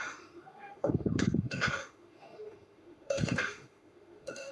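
Fingers stirring flour, powdered sugar and baking powder together in a glass bowl, rubbing through the powder and against the glass in three short bouts.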